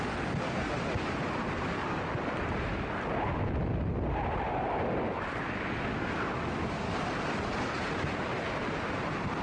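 Wind rushing hard over the camera's microphone during a tandem skydive: a loud, steady rush with no pause.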